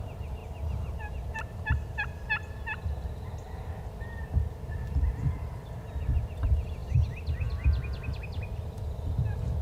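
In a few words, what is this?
wild turkey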